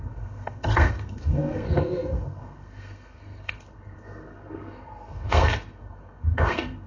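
Metal ladle knocking and scraping against a metal cooking pot while stirring: three sharp knocks, one about half a second in and two close together near the end, with softer clatter in between.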